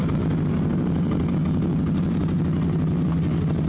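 Open-wheeled racing car's engine running steadily at low revs as the car drives slowly away, with no revving.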